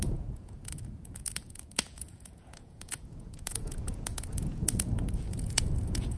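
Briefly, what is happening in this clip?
Wood campfire crackling.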